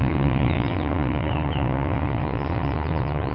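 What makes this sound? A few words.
fishing reel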